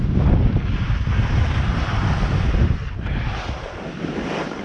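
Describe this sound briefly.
Wind buffeting the microphone in a heavy low rumble during a downhill ski run, with the skis scraping and hissing over wind-packed snow in a surge at each turn.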